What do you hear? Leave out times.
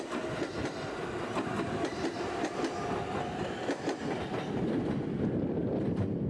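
Echigo Tokimeki Railway ET127 series electric train pulling away, its traction motors giving a rising whine as it picks up speed, with clickety-clack of the wheels over rail joints.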